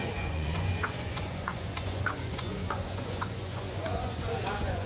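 Beef karahi sizzling in a wok over charcoal while a metal ladle clinks and scrapes against the pan as the meat is stirred, giving sharp irregular ticks. A low rumble of flames flaring from the wok fades about half a second in.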